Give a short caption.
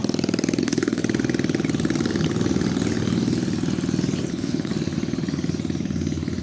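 Engine of a passing motor vehicle.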